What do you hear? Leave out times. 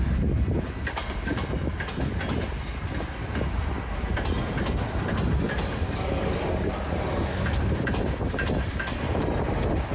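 Freight cars rolling past.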